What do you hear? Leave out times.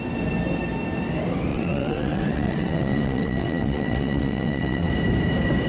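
Long Island Rail Road M7 electric multiple-unit train moving past at close range, a low rumble of wheels on rail under a two-tone electric whine.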